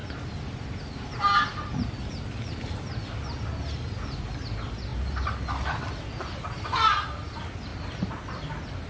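Chickens clucking, with three louder calls: about one and a half seconds in, about seven seconds in, and near the end. Underneath runs a steady series of short high chirps, a few a second, and a low hum.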